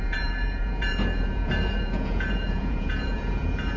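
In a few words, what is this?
crossing bell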